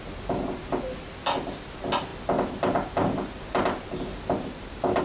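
A spoon tapping and scraping against a dish and board while mashed potato is scooped out and spread: a string of light, irregular clicks.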